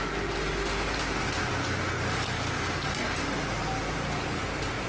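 Batter-coated potato strips deep-frying in hot oil: a steady sizzle with scattered small pops, over a low hum.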